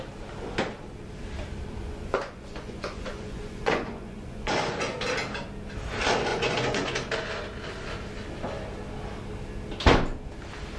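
Kitchen oven being loaded: a few clicks and knocks as the built-in oven door is opened, a metal baking tray scraping and clattering as it slides onto the rack, then the oven door shutting with a sharp knock, the loudest sound, about three-quarters of the way in.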